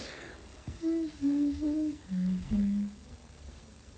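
A young woman humming a short tune of five held notes, the last two lower, with a brief noise just at the start.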